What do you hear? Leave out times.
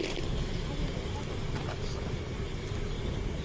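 Open wood fire burning under a clay cooking pot.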